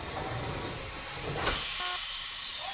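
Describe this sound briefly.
Compressed air hissing from a Kobe Electric Railway train's pneumatic system, heard inside the car. A sharp hiss with a high, slowly falling whistle comes first.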